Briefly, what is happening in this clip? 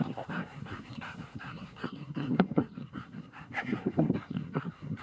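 A bulldog-type dog panting in quick, irregular breaths.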